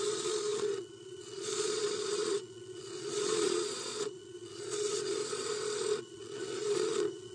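Wood lathe turning an oak blank. The lathe's motor hums steadily under the hiss of a turning tool cutting the spinning wood in about five passes of a second or so each, the last ending near the end.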